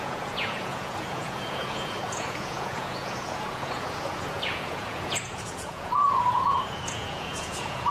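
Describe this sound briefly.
Zebra dove (perkutut) cooing.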